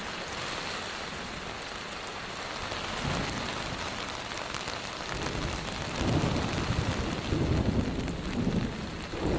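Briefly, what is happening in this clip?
Steady heavy rain with several low rolls of thunder.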